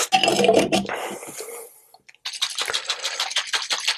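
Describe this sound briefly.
Plaster mix being stirred briskly in a small jar.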